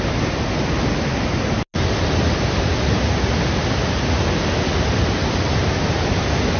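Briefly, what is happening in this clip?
Whitewater torrent and waterfall rushing through a narrow rock gorge: a loud, steady wash of water noise.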